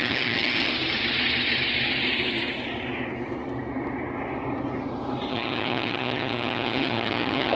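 Combine harvester running in a field: a steady engine and machinery noise that fades for a couple of seconds around the middle, then rises again.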